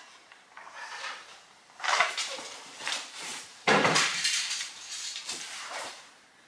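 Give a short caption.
Iaido swords being drawn, swung and returned to their scabbards by several practitioners.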